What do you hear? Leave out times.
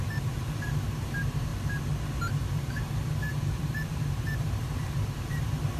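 Steady rush of airflow in a Sparrowhawk ultralight glider's cockpit.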